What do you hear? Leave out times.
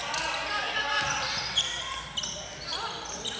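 Indistinct voices calling and shouting in an echoing gymnasium, with a basketball bouncing on the court.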